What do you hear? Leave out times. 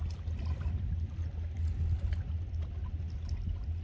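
Water splashing lightly and dripping as a square lift net is hauled up out of shallow seawater, over a steady low rumble.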